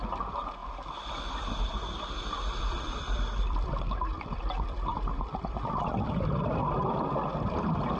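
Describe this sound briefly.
Scuba diver breathing through a regulator underwater, heard through the camera housing.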